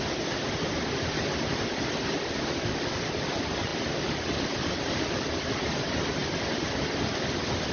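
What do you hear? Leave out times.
Huibang Falls, a tall mountain waterfall, plunging steadily into a rock pool: an even, unbroken rush of falling water.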